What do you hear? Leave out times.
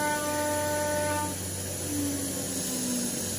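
CNC router's 6 kW spindle whining at a steady pitch as it cuts aluminum composite panel.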